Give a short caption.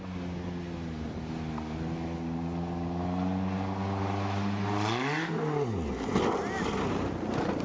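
1992 Toyota Corolla's four-cylinder engine under hard throttle on the run-up to a jump.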